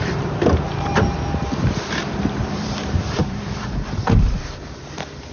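Toyota RAV4 Prime front door being opened, with clicks, knocks and rustling as someone climbs into the front seat, then the door shutting with a loud thud about four seconds in.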